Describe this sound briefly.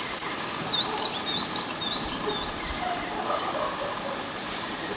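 Outdoor ambience of small birds chirping in short, high calls.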